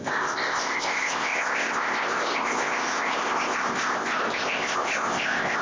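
Audience applauding, starting abruptly just after the start and holding steady as a dense patter of clapping.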